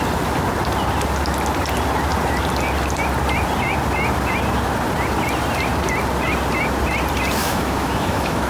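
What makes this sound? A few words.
bird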